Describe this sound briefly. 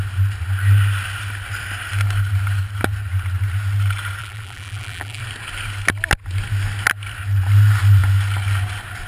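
Skis sliding and scraping over packed snow on a downhill run, with wind rumbling on a GoPro camera's microphone.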